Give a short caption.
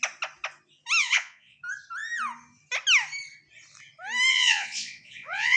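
Indian ringneck parakeet calling: a rapid run of varied chirps, squeaks and short whistled glides.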